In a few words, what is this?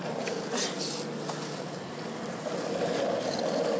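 longboard wheels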